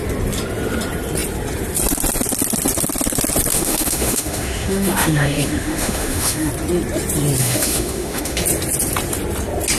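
Teddy pigeons cooing, low rolling coos through the second half, with a rapid flurry of wingbeats from about one and a half to four seconds in.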